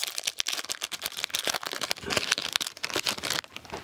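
Shiny plastic wrapper of an Upper Deck MVP hockey card pack being torn open and crinkled by hand: a dense run of crackles that stops about three and a half seconds in.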